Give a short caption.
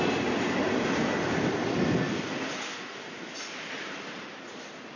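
Double-stack intermodal container cars rolling past.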